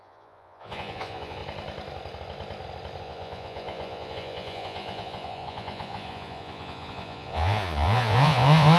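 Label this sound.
chainsaw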